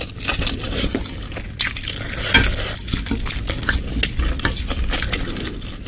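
Wooden spoon stirring and scooping through thick spicy broth in a glass baking dish: wet sloshing broken by many small clicks and scrapes of the spoon against the glass.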